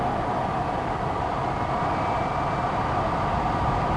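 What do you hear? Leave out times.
The small model jet turbine of an RC car running at full throttle.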